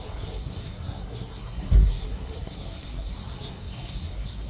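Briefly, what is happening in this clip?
Small birds chirping again and again over a steady low outdoor rumble.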